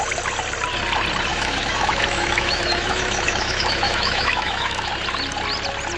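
Grape juice pouring and trickling from the spout of a miniature DIY juice machine into a small plastic bucket, splashing and bubbling steadily, over a low steady hum.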